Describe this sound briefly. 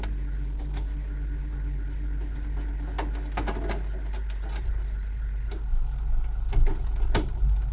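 Scattered light clicks and taps of a screwdriver and fingers on the plastic and metal inside a Canon MF216n laser printer, as a screw is undone and cable connectors are handled.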